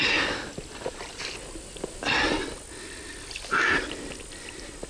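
Three heavy, effortful breaths or grunts about a second and a half apart from a man straining to drag a loaded kayak through wet mud. Under them are the softer scrape of the plastic hull over the grass and the squelch of mud.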